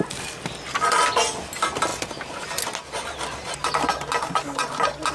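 Mango leather (aamsatta) grated on a stainless steel hand grater against a steel plate: short scraping strokes with light metal clicks, sparse at first and quicker from about three and a half seconds in.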